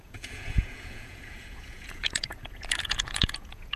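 Water heard through a camera held underwater: hissing bubbles and gurgling, then a cluster of sharp splashing crackles in the second half as the camera nears and breaks the surface. Two dull thumps are heard, about a second in and again near the end.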